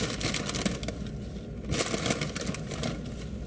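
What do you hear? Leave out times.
Plastic bag of spring mix salad greens crinkling and rustling as it is opened and the leaves are shaken out onto a plate, in several bursts with short pauses between.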